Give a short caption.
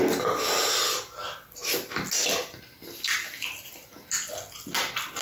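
Close-miked sounds of eating fufu and chicken in Ghanaian light soup by hand. There is wet chewing and mouth noise in irregular bursts, mixed with short clicks and smacks, as fingers work through the soup.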